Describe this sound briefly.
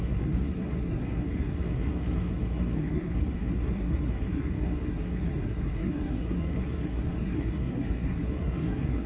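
Boeing 737-800 cabin noise while taxiing, with its CFM56-7B engines at idle: a steady low rumble with a faint, thin high tone running through it.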